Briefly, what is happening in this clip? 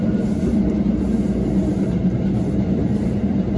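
Bombardier R179 subway car with MITRAC AC traction running along the track.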